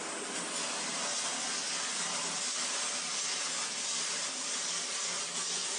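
Kärcher DE 4002 steam cleaner jetting steam from its hand nozzle onto bathroom floor tiles, a steady hiss that swells in level about every two-thirds of a second.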